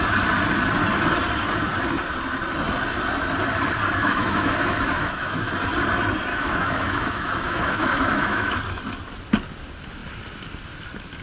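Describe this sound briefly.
Dog sled runners sliding and scraping over packed snow as the dog team pulls the sled, a steady hiss with a faint high tone.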